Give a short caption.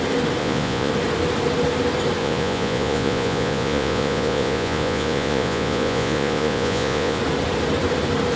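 Steady machine hum: an even hiss with one constant mid-pitched tone, unchanging throughout.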